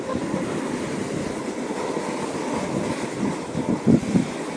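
Mountain bike tyres rolling down firn snow: a steady rough rumble of tyres and bike on the snow, with a couple of louder bumps about four seconds in.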